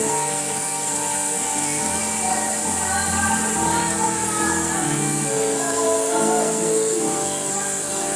Каптаруны, Беларусь - Naka's performance during Chronotop art festival
2 July 2016, 20:40